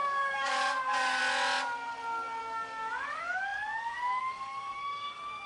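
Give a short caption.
Fire engine siren wailing: its pitch slides slowly down.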